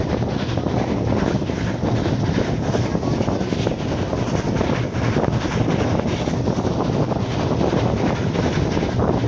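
Vintage passenger train running at speed, heard from an open carriage window: a steady rush of wind over the microphone mixed with the rolling noise of the wheels on the track.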